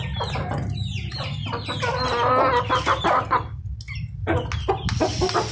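Aseel chickens clucking: a run of short, falling calls, with a longer, louder call about one and a half seconds in.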